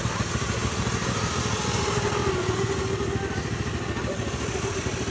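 Small Polaris kids' snowmobile engine idling with a fast, steady putter, its pitch sagging slightly about two and a half seconds in.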